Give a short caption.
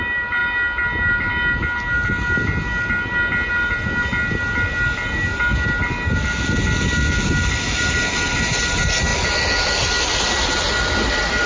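Railroad crossing warning bell ringing steadily while the gates are down, over a low rumble.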